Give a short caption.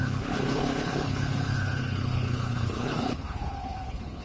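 Kawasaki Ninja 250 parallel-twin engine running steadily under way, with wind noise on the microphone.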